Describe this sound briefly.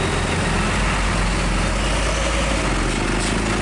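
Hino 500 truck's diesel engine running as the truck pulls slowly past close by, a deep steady rumble amid roadside traffic.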